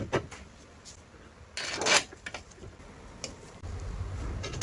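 Aluminium extrusion frame parts and a metal corner bracket being handled: a few light clicks, then a short sliding scrape about two seconds in, then a low rumble near the end.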